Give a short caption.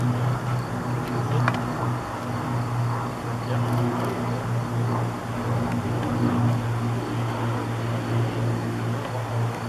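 The four Rolls-Royce Merlin V12 engines of an Avro Lancaster bomber droning steadily as it flies past on its landing approach with gear down: a low, even drone that swells and eases slightly.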